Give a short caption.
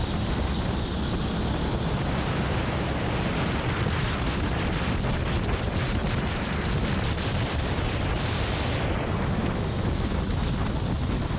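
Go-kart running at speed, its engine mostly buried under heavy wind buffeting on the microphone; a steady, unbroken rush of noise.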